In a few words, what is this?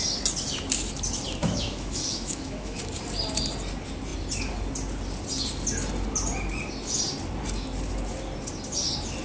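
building blocks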